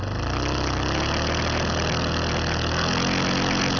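ATV engine running hard under load as the quad churns through deep mud, wheels spinning; its pitch shifts and rises again about three seconds in.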